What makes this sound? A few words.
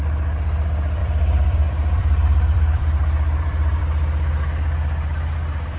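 motorcycle engine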